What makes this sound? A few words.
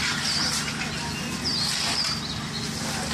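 shovel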